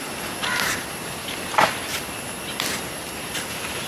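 Salt being added by hand to spiced raw chicken in an aluminium pot: three light clicks about a second apart over a quiet background.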